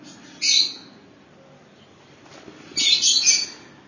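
Two short, high-pitched bird chirps, the first about half a second in and a quicker cluster near the end, over the faint sound of a ballpoint pen writing on paper.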